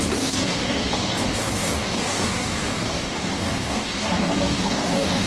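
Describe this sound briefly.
Electric multiple-unit local train passing close by as it picks up speed: a steady rumble of coaches over the rails, with a few sharp clacks at the rail joints.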